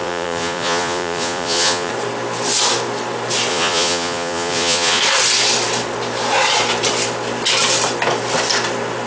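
Cooked rice dropping into a clear plastic tub: soft, irregular rustling patters, several in all, the strongest a little past halfway and again about a second later, over a steady electrical hum.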